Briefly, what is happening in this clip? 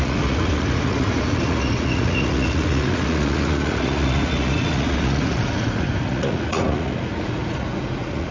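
The 2010 Mazda CX-9's 3.7-litre V6 idling steadily with a low hum.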